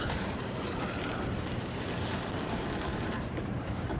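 Fishing line hissing off a spinning reel's spool as a cast flies out, cutting off suddenly about three seconds in, followed by a few faint clicks, over a low steady rumble.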